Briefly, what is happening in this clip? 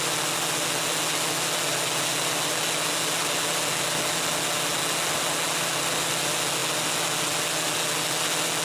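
Electric motors and propellers of a coaxial eight-rotor multicopter (MikroKopter Koax-Quadro X8), heard from on board as a loud, steady hum-whine.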